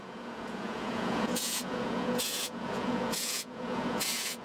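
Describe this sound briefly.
MIG welder arc crackling and sizzling as it runs beads on heavy steel plate.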